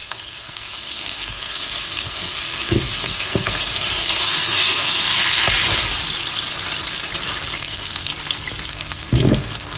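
Floured salt cod steak sizzling as it fries in olive oil in a nonstick pan, the sizzle swelling to its loudest around the middle. A few light clicks as metal tongs turn the fish against the pan.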